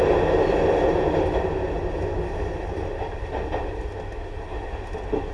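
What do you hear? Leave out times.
Tobu 6050 series electric train running between stations, heard from inside motor car MoHa 6169: a steady rumble of wheels on rail, with scattered knocks from rail joints.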